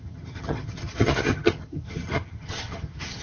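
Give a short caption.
Slices of soft white bread being handled and their crusts cut off with a knife on a plastic cutting board: soft scraping and rustling with irregular taps and knocks of bread and blade on the board.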